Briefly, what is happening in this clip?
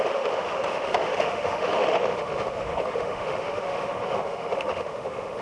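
Lego 9V train motor running, with the plastic wheels rattling and clicking along the track, heard from on board the Lego 4558 Metroliner.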